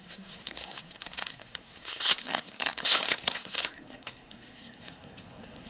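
Foil wrapper of a trading-card pack crinkling and tearing as it is opened by hand: a run of sharp crackles, loudest in the middle, then fainter and sparser crinkles near the end.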